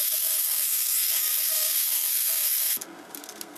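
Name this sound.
drill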